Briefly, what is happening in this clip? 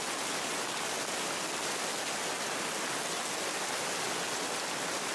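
Steady rain falling, an even, unbroken hiss with no separate drops or other events standing out.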